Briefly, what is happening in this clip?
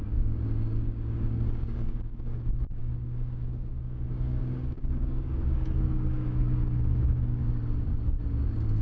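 Nissan Skyline R33's turbocharged RB25DET straight-six heard from inside the cabin through its aftermarket exhaust, revs climbing and dropping as the car accelerates and shifts through the gears.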